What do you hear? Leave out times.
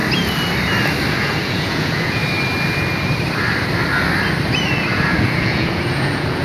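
Outdoor ambience of birds calling over a steady low rumble.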